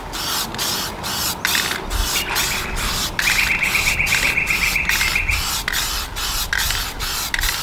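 Hand rubbing or sanding of a painted aluminium boat hull with a pad: quick back-and-forth strokes, about three a second.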